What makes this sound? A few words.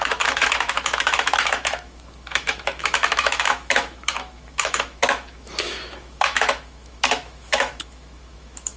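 keyboard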